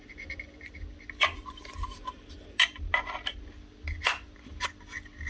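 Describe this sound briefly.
Screwdriver tip scraping and clicking against the impeller inside a cordless vacuum's sealed DC motor-fan unit as the fan is prodded round by hand: irregular scrapes and ticks, some with a light metallic ring. The fan is very tight, which points to a seized fan or motor bearing.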